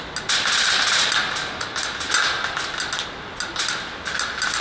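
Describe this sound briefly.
Robotic woodpecker's striker tapping on a metal railing in rapid, irregular bursts of knocks, its rhythm driven by nearby wireless and phone signals.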